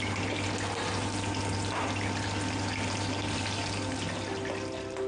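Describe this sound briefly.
Raw meat pieces sizzling and crackling in hot oil in a frying pan, over a steady low hum.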